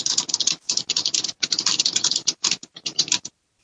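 Rapid typing on a computer keyboard: fast runs of key clicks with short breaks, stopping about three and a half seconds in.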